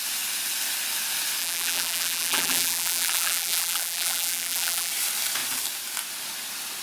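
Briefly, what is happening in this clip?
Food sizzling in a hot cast-iron pan, with a few short clicks of chopsticks against the pan.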